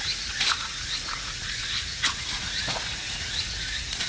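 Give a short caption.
Steady high chorus of insects in the woods.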